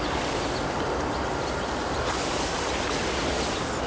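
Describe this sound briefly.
Steady lakeshore outdoor ambience: a low, even rumble of wind and water, with a few faint short ticks or chirps.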